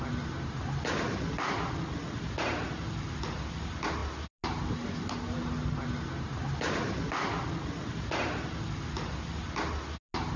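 Baseballs smacking into catcher's mitts in a bullpen. There is a sharp pop about a second in, another about half a second later, and a third a second after that. After a short drop to silence, the same sequence of pops comes again about six seconds later.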